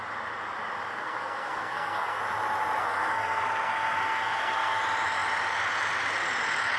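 HO-scale model freight train passing close by: the running noise of its diesel locomotives and the metal wheels rolling over the rails, growing louder as it comes near. A thin steady whine sounds for a few seconds while the locomotives go by.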